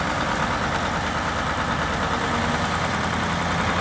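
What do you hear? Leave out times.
1971 Massey Ferguson 1500 four-wheel-drive tractor's Caterpillar 1160 V8 diesel running steadily at low revs as it drives slowly.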